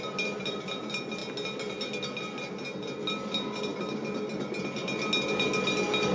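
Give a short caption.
Hayashi accompaniment of a snake dance: percussion beaten rapidly and without pause, over a steady metallic ringing tone.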